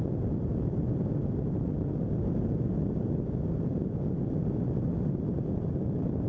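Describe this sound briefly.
Quantum 582 flexwing microlight in flight: its Rotax 582 two-stroke engine and propeller running steadily, mixed with heavy wind rush on the microphone.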